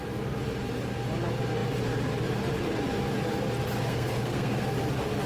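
Steady mechanical hum of a supermarket's refrigerated display cases and ventilation, several fixed tones over a low even noise.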